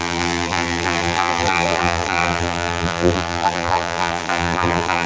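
A steady low machine hum, with irregular clicks and knocks from about half a second in.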